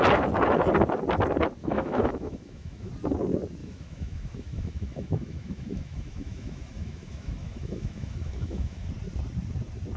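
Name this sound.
wind noise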